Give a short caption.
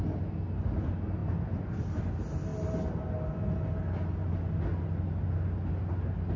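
NJ Transit passenger train cars rolling past close by as the train pulls out, a steady rumble of wheels on rails.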